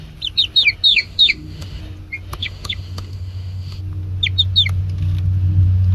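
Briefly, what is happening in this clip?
Baby chicks peeping.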